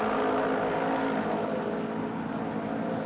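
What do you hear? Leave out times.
Side-by-side UTV engine running at high revs under load as it climbs a steep dirt hill.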